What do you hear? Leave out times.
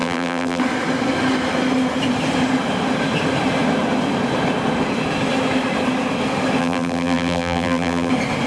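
Class 66 diesel freight locomotive approaching and passing.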